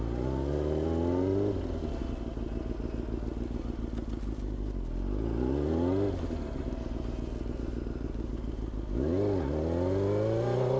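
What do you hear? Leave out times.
Sport motorcycle engine heard from the rider's seat, pulling away and accelerating in several rising sweeps with drops in pitch between them as it shifts up.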